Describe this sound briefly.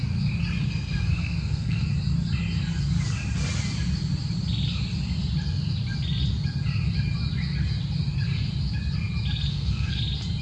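Forest ambience: many short bird chirps and calls throughout over a steady high insect drone, with a constant low rumble underneath.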